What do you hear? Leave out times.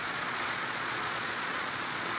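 Heavy thunderstorm rain falling steadily, an even, unbroken hiss.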